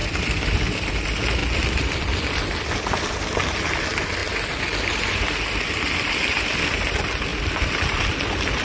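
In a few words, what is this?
vehicle wind noise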